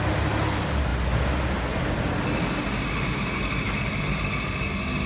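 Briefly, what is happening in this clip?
Compact tractor's diesel engine idling steadily, a low, even chug that holds the same speed throughout.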